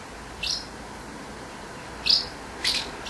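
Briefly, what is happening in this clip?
Common house martins chirping.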